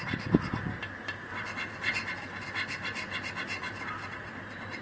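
A coin scratching the coating off an instant lottery scratch card in quick back-and-forth strokes, several a second.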